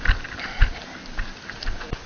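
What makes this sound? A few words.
footsteps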